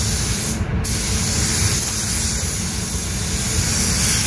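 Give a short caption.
A gravity-feed air spray gun hisses as it lays down a pearl coat over white automotive basecoat.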